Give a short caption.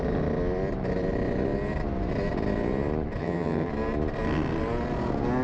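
Two-stroke Yamaha YZ125 dirt bike engine revving up and down over and over while ridden in a wheelie.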